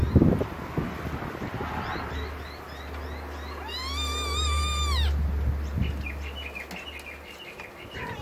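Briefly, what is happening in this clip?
A trapped kitten mewing.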